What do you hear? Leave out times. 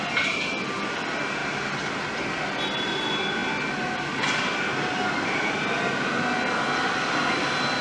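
Jet engines of a Boeing 767-300ER running steadily: an even rush of engine noise with several high, steady whining tones on top.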